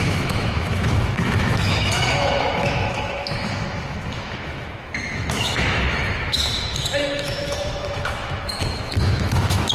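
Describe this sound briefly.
Indoor futsal play in a sports hall: players shouting and the ball being kicked and bouncing on the hall floor.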